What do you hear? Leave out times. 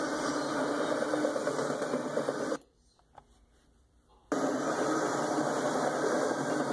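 Autorack freight cars rolling past, their steel wheels running over the rails in a steady loud clatter.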